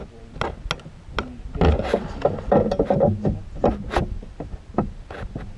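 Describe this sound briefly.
Handling noise close to the microphone: irregular sharp clicks and rubbing, with muffled voices at times.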